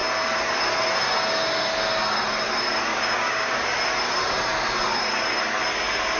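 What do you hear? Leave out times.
Kenmore Lift-Up Anti-Tangle upright vacuum running steadily while it is pushed over carpet: a constant rush of airflow with a steady whine on top.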